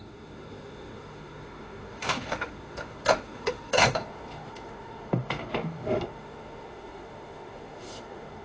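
A single beep from an induction cooker's touch panel as it is switched on, followed by its steady running hum. Over the hum, dishes clatter in two bursts of knocks, the louder bunch near the middle and a shorter one a little later.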